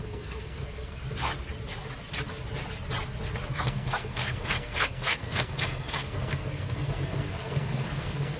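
A hand rake scraping wet leaves and litter off a metal storm-drain grate in shallow floodwater: a quick run of raking strokes, about three a second, stopping about six seconds in, then a steady wash of water.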